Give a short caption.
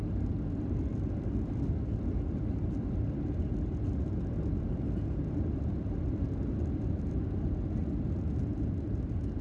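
Cabin noise of a Boeing 737 airliner landing, heard from over the wing.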